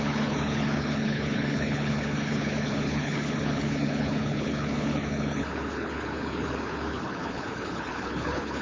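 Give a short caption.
Heavy diesel engine of a telescopic mobile crane running steadily while it hoists a precast concrete bridge girder.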